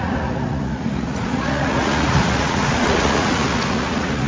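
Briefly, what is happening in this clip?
Swimming-pool water rushing and splashing.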